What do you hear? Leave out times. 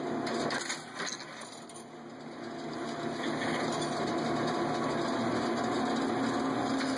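Eagle 100 table-top semi-automatic strapping machine cycling on a box.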